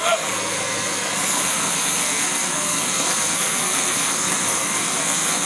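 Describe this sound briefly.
Crane truck's engine running steadily, as a continuous even noise, with faint voices now and then.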